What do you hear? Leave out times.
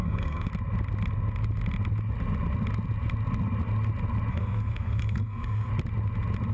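Loud, steady wind rumble on a bicycle-mounted camera's microphone at riding speed, mixed with road bike tyres rolling on a dirt road.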